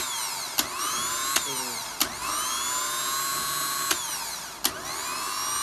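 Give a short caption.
Truck starter motor run on the bench in short bursts.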